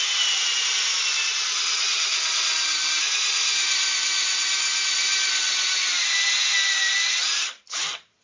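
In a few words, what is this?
power drill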